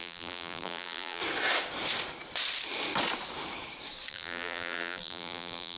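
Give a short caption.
Light rustling and handling noises.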